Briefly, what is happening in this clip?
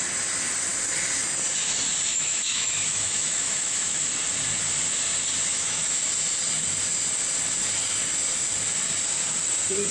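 FY800J heated-blade fabric slitter rewinder running steadily, a constant hiss with a faint high-pitched whine as it slits woven label tape onto rows of narrow rolls.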